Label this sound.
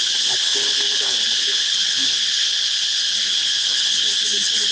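insects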